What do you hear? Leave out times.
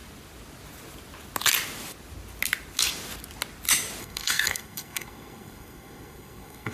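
Small hard plastic slime containers being handled: sharp clicks and snaps as the lids are popped open and the cases knocked.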